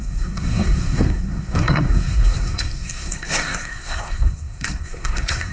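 Fishing gear being handled in a kayak: scattered light clicks and knocks from rod and reel, the sharpest one near the end, over a low rumble.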